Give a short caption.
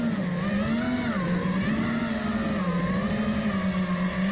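FPV quadcopter's electric motors and propellers whining, the pitch rising and falling continually as the throttle changes, heard close up from the drone's onboard camera.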